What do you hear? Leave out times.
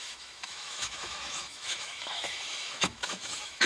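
A pleated paper cabin air filter is slid and pushed into its plastic housing in an Opel Zafira's heater box, giving scattered scraping, rustling and small plastic clicks.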